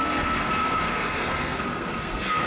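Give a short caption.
Airbus A380's jet engines running at taxi power: a steady high whine that sinks slightly in pitch, over a low rumble.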